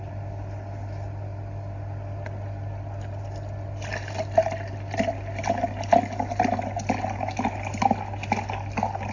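Apple juice pouring from a carton into a cup, starting about four seconds in and running on unevenly to the end. A steady low hum lies underneath throughout.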